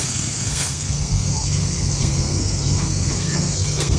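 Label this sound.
broom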